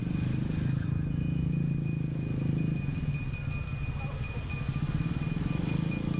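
Motorcycle engine running on the move. The engine note drops about three seconds in, as when easing off the throttle, and picks up again a couple of seconds later.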